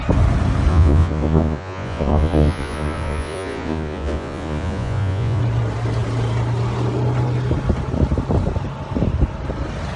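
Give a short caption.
Gusty wind buffeting the phone's microphone.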